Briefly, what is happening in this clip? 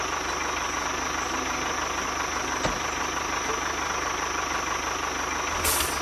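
Tractor engine running steadily at idle.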